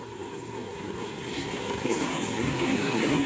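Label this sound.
train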